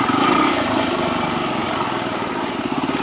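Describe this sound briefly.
Yamaha WR250R dual-sport's single-cylinder four-stroke engine running at low throttle, heard from on board, with a few short bursts of revs and a couple of sharp knocks as the bike climbs over rocks and roots.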